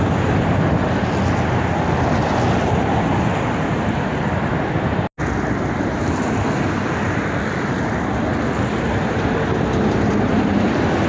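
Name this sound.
road traffic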